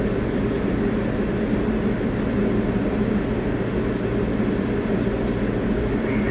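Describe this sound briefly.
A stationary R62A subway train idling at the platform, its onboard equipment giving a steady, unchanging hum and whir.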